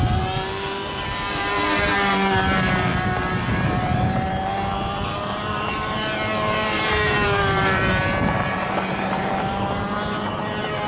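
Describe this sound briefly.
Control-line model airplane's motor and propeller running steadily at full speed.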